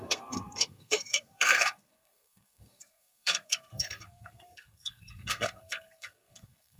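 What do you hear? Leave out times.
Irregular clusters of light clicks and taps from small objects being handled on a table, with bursts of low wind rumble on the microphone.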